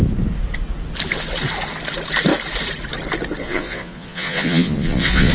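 A hooked redfish thrashing at the surface beside a paddle board, a run of irregular splashes and water sloshing.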